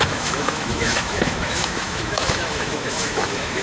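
A few sharp pops of a baseball being caught in a leather glove, the loudest right at the start and two more about a second and a half and two and a half seconds in, over faint distant voices and outdoor rumble.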